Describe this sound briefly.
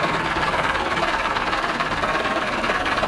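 Farm tractor's diesel engine running steadily under load while towing a hydraulic boat trailer.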